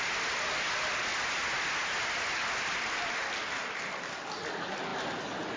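Audience applauding, loud at first and easing off a little about four seconds in.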